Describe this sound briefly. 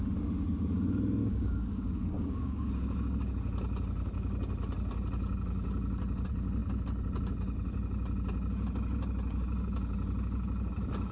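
ATV engine running under varying throttle, revs rising and falling.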